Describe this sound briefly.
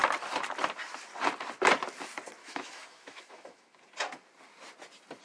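Scattered knocks and rustling.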